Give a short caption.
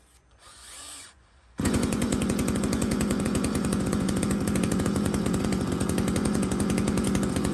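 Komatsu Zenoah 2750 brush cutter's 27 cc two-stroke engine running after a pull start.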